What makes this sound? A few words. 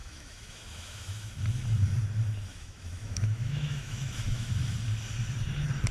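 wind noise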